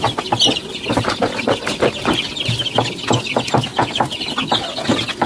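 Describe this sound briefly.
Kitchen knife chopping onions and tomatoes on a wooden cutting board, in quick runs of sharp knocks, while chickens call.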